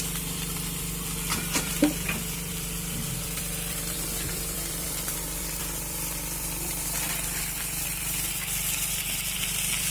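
Whole fish sizzling as they fry in hot oil in a pan, a steady hiss. A few sharp clicks come around one and a half seconds in.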